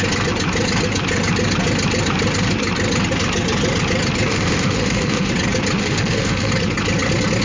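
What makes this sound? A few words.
aircraft engine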